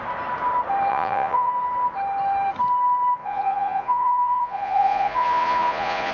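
Ambulance's two-tone hi-lo siren, alternating between a higher and a lower note about every half second. It grows loudest in the middle and fades near the end as a rushing traffic-like noise rises.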